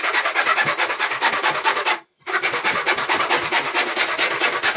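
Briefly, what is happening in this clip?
Hacksaw cutting through PVC pipe with quick, rhythmic back-and-forth strokes, stopping briefly a few times.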